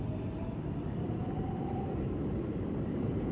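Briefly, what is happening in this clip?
New York City Subway R142A train's electric propulsion as it starts and accelerates.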